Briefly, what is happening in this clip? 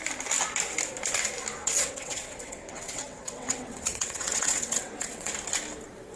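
Baking powder sachets crinkling and being torn open and tapped over a tub of batter: an irregular run of rustles and small clicks.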